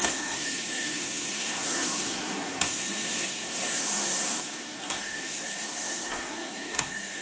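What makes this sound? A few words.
vacuum cleaner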